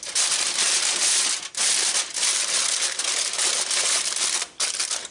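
Aluminium foil crinkling as hands pinch and crimp it down around a roasting tray. The crackling goes on in stretches with a few short breaks.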